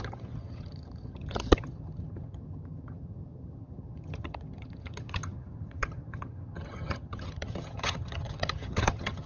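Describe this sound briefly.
Clear plastic bag crinkling and crackling as it is handled, in irregular clusters of sharp rustles with short quiet gaps.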